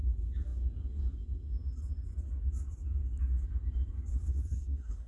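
Low, uneven rumble of a container freight train's wagons rolling past, with faint scattered ticks above it.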